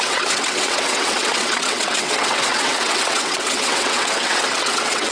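High-speed automatic flat labeling machine for lighters running: a steady mechanical clatter of fast, irregular clicks over a dense rattling noise.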